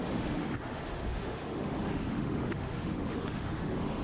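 Wind buffeting the microphone over the steady rush of breaking sea surf, with a few light clicks.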